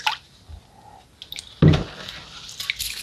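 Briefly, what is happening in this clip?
Parts being washed by hand in a tub of soapy water: irregular crinkling of a plastic wrapping and rubbing of wet rubber gloves, with a single low knock.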